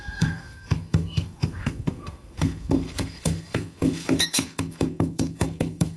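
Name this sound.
straightedge scraping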